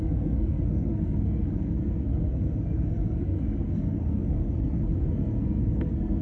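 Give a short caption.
Airliner cabin noise on final approach for landing: a steady low rumble of engines and airflow that does not change.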